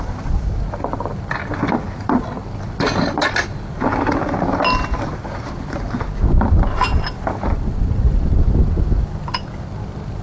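Cardboard packaging handled and pulled open while the parts of a boxed hydraulic car jack are taken out: a string of knocks and rustles, with a couple of short metallic clinks that ring briefly about four and a half and six and a half seconds in.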